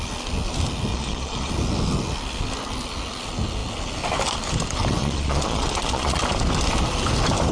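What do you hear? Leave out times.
Mountain bike riding fast down a dirt singletrack: wind on the microphone and tyre rumble, with frequent clatters and rattles from the bike over bumps.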